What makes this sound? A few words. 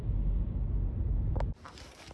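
car interior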